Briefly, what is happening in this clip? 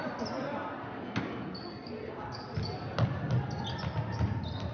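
Basketball game in a gym: a ball bouncing and thudding on the hardwood among spectators' voices.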